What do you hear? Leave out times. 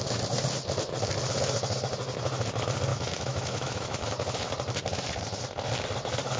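Small petrol engine of lawn-care equipment running steadily.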